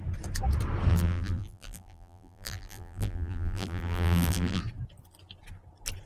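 A glued MacBook Pro Retina battery cell being pried and peeled up from the aluminium case with a plastic pry tool: two long scraping swells with scattered small clicks.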